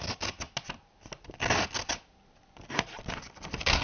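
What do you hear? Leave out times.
Black blade of a credit-card folding safety knife slicing through a sheet of paper in a series of cutting strokes.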